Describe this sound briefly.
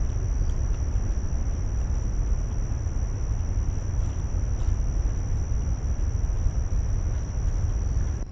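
Steady high trill of crickets in a night insect chorus, over the low hiss of a trail camera's microphone, with a few faint ticks.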